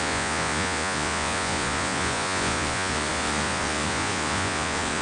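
Caunahue River rushing: the steady, unbroken noise of fast-flowing water.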